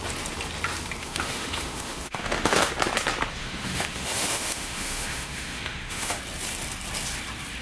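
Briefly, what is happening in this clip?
Panko-breaded chicken cutlet deep-frying in hot oil in a small pot.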